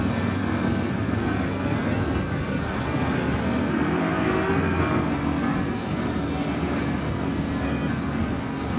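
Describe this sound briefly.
Motorboat engine running under way, with wind and water rushing past the hull.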